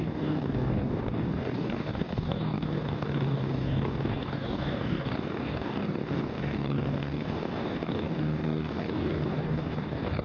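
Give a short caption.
Hexacopter's electric motors and propellers heard from its onboard camera: a loud steady hum whose pitch steps up and down as the flight goes on, with a faint high whine above it.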